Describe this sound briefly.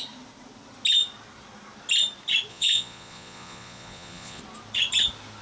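Caged budgerigars giving short, sharp squawking calls, singly or in quick clusters of two or three.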